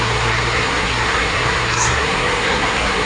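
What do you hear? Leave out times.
Steady outdoor background ambience: an even hum and hiss, with a few brief, high bird chirps.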